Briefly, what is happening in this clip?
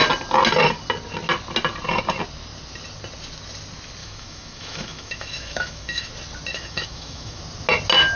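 Kitchen clatter during food prep: a knife and hands clicking and tapping against ceramic plates and a metal tray in irregular runs of sharp clicks.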